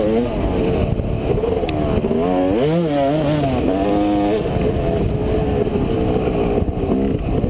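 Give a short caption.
Dirt bike engine under way on a trail, its pitch climbing and dropping again and again as the rider opens and shuts the throttle.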